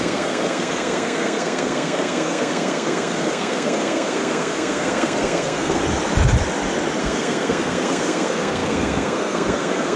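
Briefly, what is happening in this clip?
Small moorland stream rushing steadily over rocks and a little fall.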